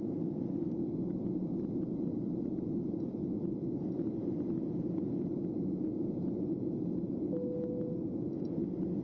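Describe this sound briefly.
Steady cabin noise inside a Boeing 737-800 in flight: a low, even rush of airflow and its CFM56-7B engines heard through the fuselage.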